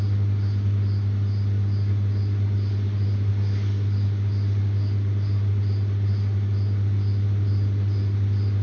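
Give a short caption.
Siemens iQ700 front-loading washing machine running with a steady low hum.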